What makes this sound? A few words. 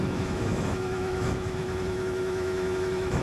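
motorcycle engine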